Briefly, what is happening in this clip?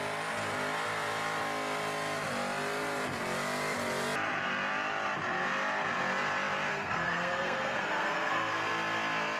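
Holden Commodore ute's V8 engine held at high revs through a burnout, the revs dipping and climbing again repeatedly, over the noise of the spinning rear tyres.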